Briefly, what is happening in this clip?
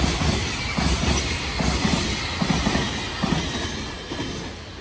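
Freight train of container flatcars passing close by, wheels clacking over the rail joints in a steady rhythm.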